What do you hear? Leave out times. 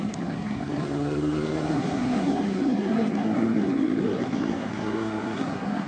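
Off-road 4x4 engine running under load, getting steadily louder.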